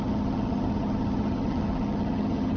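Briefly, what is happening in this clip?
Engine running at a constant speed, a loud steady hum that does not rise or fall.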